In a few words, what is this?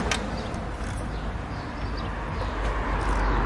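vehicle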